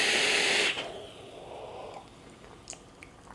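Steady hiss of a draw through a Kanger Dripbox squonk mod's RDA, air and vapour pulled through the atomizer. It stops about half a second in.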